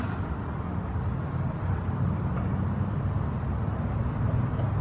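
Steady low rumble of distant traffic. Right at the start there is a single sharp crack: a black eastern gray squirrel biting through an acorn shell.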